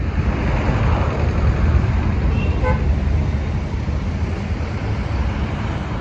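Town traffic noise, a steady low rumble, with a faint short car-horn toot about two and a half seconds in. It starts abruptly and cuts off suddenly near the end.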